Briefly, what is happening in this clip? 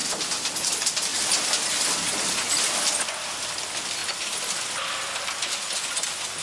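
Industrial waste mixer running, refuse tumbling and clattering inside it over a steady low machine hum, as the pre-treated waste is blended.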